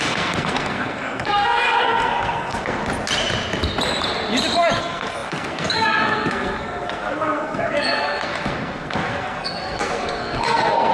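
Ball hockey play on a gymnasium's hardwood floor: sharp knocks of sticks and the ball striking the floor and boards, echoing in the hall, with players shouting to one another.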